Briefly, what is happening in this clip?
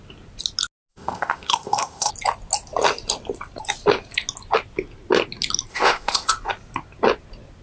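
Close-miked chewing of raw beef liver wrapped with raw beef omasum: a dense run of crunchy mouth clicks and smacks from the omasum.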